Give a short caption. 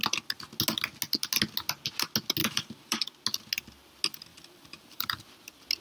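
Computer keyboard typing.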